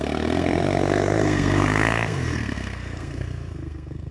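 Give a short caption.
Suzuki LT-Z400 quad's single-cylinder four-stroke engine running hard under throttle.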